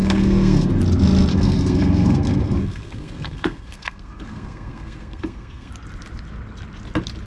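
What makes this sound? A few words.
motor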